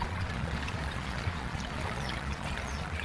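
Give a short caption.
Stream water running steadily, with a low rumble underneath.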